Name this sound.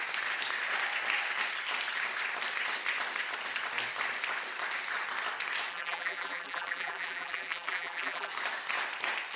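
audience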